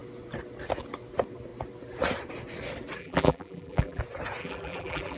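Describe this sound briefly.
Handling noise from a phone held in the hand: scattered clicks, taps and rubbing over a faint steady hum.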